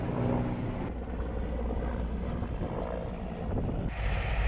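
Helicopter flying overhead, a steady low rotor and engine drone. The sound changes abruptly about a second in and again near the end.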